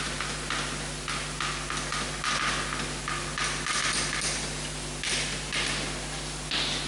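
Chalk writing on a blackboard: quick irregular taps and short scratching strokes as letters are formed, strongest about two and a half and four seconds in. A faint steady low hum lies underneath.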